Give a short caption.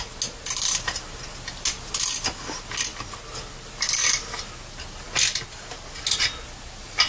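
Hand tools and metal engine parts of a Stihl SR 420 backpack blower clicking, clinking and knocking on a workbench as the engine is taken apart. The clicks come irregularly, with a few louder knocks.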